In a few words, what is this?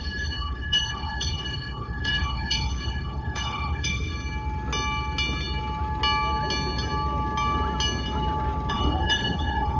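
steam locomotive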